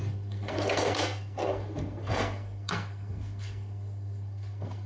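Whole black peppercorns rattling into a dry frying pan in a few short bursts, the loudest about a second in, followed by a sharp click near three seconds.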